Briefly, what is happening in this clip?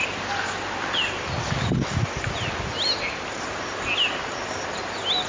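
Outdoor ambience with many short, quick bird chirps scattered throughout over a steady background hiss.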